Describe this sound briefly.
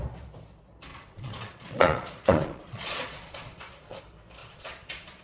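Kitchen handling noise: a series of separate knocks and thuds as things are picked up and set down.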